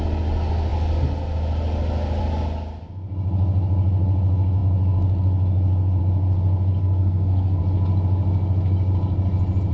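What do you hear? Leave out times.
A riverboat's engines droning steadily with a deep hum, heard on deck, under a rush of wind and water.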